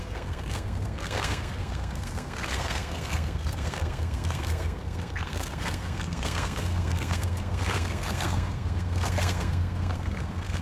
wugu, New Taipei City - The sound of the waves
新北市 (New Taipei City), 中華民國, 11 January 2012, 13:04